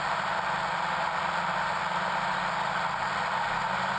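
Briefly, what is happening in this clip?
Multirotor camera drone's motors and propellers running steadily, heard close up through the drone's own onboard camera: a constant hum with a broad hiss over it, holding the same pitch throughout.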